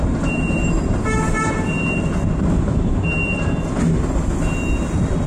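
Steady low background rumble with a short high beep repeating about every second and a half, and a brief pitched two-pulse horn-like tone about a second in.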